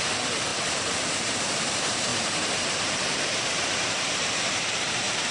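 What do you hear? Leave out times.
Tall mountain waterfall, the Upper Falls of White Oak Canyon, cascading down a rock face: a steady, even rush of falling water.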